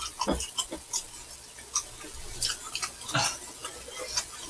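Close-up eating sounds: noodles and soup being slurped and chewed, with scattered light clicks of chopsticks and spoons on bowls. A sharper knock comes about three seconds in.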